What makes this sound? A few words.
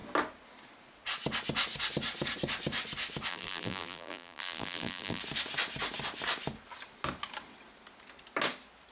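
air blower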